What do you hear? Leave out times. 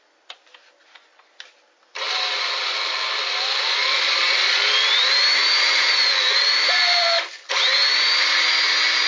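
Ridgid X2 cordless hammer drill's motor running under the variable-speed trigger. Its whine rises and falls in pitch as the trigger is squeezed and eased, in a test of the speed control.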